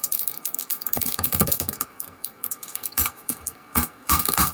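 Typing on a computer keyboard: irregular runs of keystrokes, sparser in the middle and a quick burst near the end.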